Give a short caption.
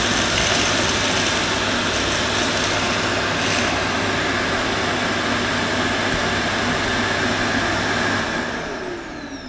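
ECOVACS Deebot T20 Omni vacuum motor running loudly and steadily with a low hum.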